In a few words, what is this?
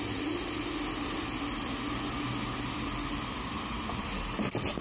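e-cigarette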